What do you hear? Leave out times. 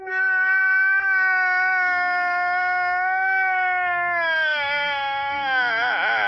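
A man crying out loud in one long, loud wail that slowly falls in pitch.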